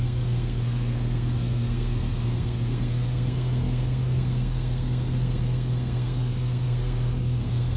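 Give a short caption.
Twin engines and propellers of a Piper Seneca V, turbocharged Continental six-cylinders, droning steadily at approach power, heard inside the cockpit as a loud, even hum.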